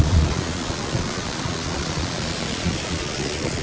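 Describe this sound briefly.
Wind buffeting the microphone: uneven low rumbling gusts over a steady rushing hiss.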